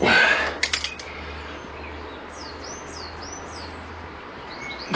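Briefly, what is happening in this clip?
Wrench work on the Suzuki SV1000's alternator rotor bolt as it is torqued up to 140 Nm.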